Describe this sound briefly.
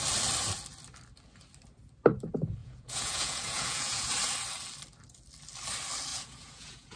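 Clear plastic bag crinkling and rustling as it is worked off a bobblehead's base, in three stretches.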